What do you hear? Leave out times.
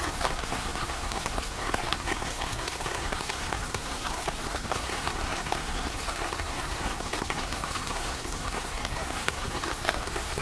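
Steady rain falling: an even hiss scattered with many fine drop ticks.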